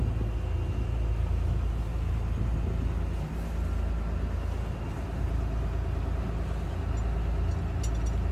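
A fishing boat's engine running steadily under way, a heavy low rumble, with a few light clicks about seven and a half seconds in.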